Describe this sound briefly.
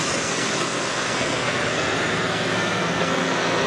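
Diesel engine of a Peterbilt car-hauler semi idling steadily.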